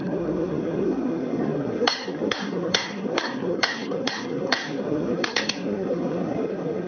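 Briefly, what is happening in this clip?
Cross-peen hammer forging a glowing-hot file blade on a Cavalry anvil.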